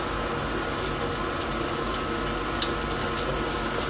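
Pork chops frying quietly in a pan on an induction hob: a low, steady sizzle with a few small pops.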